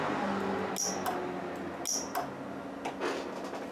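Small open-frame solenoid, the turret's trigger coil, being test-fired: two sharp clicks about a second apart, each followed a moment later by a lighter click.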